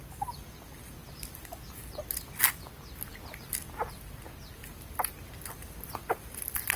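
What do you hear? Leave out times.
Scattered short, faint animal calls and small clicks.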